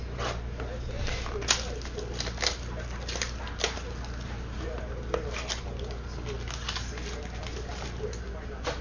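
A cardboard trading-card mini box being torn open, with plastic wrapping crinkling, making scattered sharp crackles and taps. A steady low hum runs underneath.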